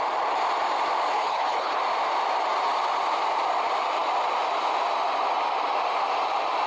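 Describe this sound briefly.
Boeing 737-800's CFM56-7B turbofan engines spooling up for the takeoff roll.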